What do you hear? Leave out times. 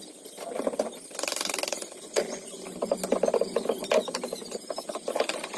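Irregular light clicks, taps and scrapes of metal tongs and a tawa griddle pan being handled on a gas hob while chapatis are cooked and puffed over the flame.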